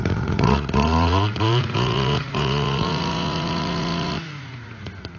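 Kioritz two-stroke brushcutter engine being revved by hand: its pitch climbs, blips a few times, holds at high revs, then falls away suddenly about four and a half seconds in. The seller takes the strong, steady running as the sign of a healthy engine with nothing to fault.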